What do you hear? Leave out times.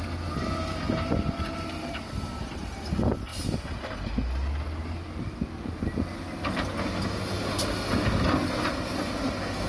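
Heavy diesel earthmoving machinery working: a deep, steady engine rumble with scattered metallic clanks and squeals.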